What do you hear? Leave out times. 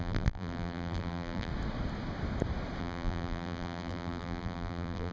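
Hurricane-force wind buffeting the microphone over heavy surf breaking and washing up the beach, a steady dense rush.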